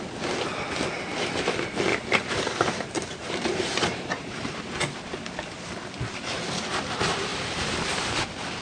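Packing material rustling and crinkling as hands dig through a cardboard shipping box: a plastic bag, paper towels and newspaper being handled, with many small irregular crackles and scrapes.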